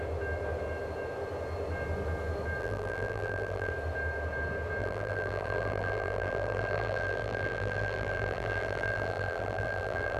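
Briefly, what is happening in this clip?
Twin GWA ALF-class diesel locomotives hauling a loaded ballast train out of a loop, their engines running with a steady low rumble under a constant high whine.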